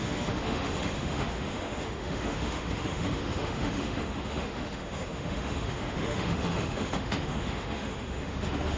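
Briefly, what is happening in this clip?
CSX autorack freight train passing at close range: the steady noise of its steel wheels rolling on the rails as car after car goes by.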